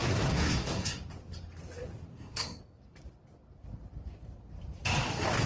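Corrugated sheet-metal roofing rattling and scraping as it is dragged up over a tubular hoop frame: a loud clattering rush for about a second, a brief sharp noise midway, then a loud rush again near the end.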